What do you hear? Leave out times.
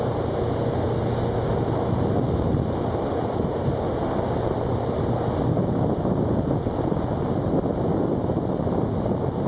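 Engine of a 1989 Thompson Carrera 220 cruiser running steadily under way, with water rushing past the hull and wind on the microphone. The engine is newly installed and still being broken in, so it is run below full throttle.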